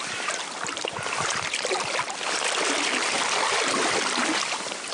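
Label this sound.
water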